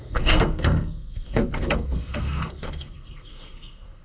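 Side compartment door of a truck service body being unlatched and swung open: a quick run of sharp metal clicks and clunks in the first second, then a few lighter knocks as the door settles.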